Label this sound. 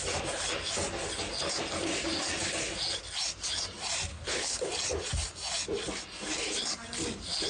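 polishing rag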